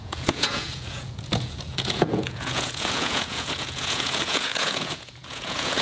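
A knife slits the packing tape and the styrofoam cooler lid comes off, giving a few sharp clicks and scrapes. From about one and a half seconds in, the foil insulated liner inside the cooler crinkles steadily as hands pull it open.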